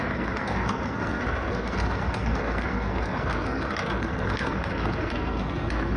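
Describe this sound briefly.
Electric model train rolling along its track: a steady rumble and whir from the running cars, with scattered light clicks from the wheels on the rails.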